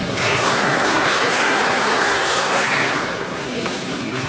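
Spectators applauding: a dense patter of clapping that swells and then fades over about three seconds.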